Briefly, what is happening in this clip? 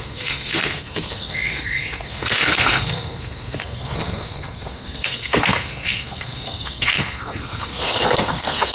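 Steady high chirring of crickets and other insects, with scattered sharp knocks and clatter of bamboo poles being handled and tied into a fence.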